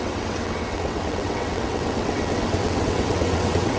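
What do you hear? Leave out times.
Two GE AC4400CW diesel-electric locomotives running under power up a grade, a steady low diesel drone that grows steadily louder as they approach.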